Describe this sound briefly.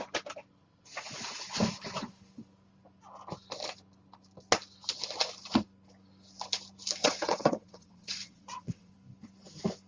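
Stiff cardboard boxes being handled and opened by hand: repeated sliding, scraping and clicking of card against card as a box is lifted from the stack and its lid pulled open.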